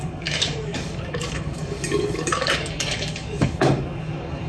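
Wet slurping of noodles, with repeated short slurps over a steady low hum, and two sharp knocks near the end.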